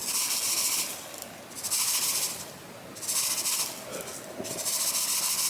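Chia seeds shaken out of their packet into a bowl in four short pours, each a brief rattly hiss of tiny seeds.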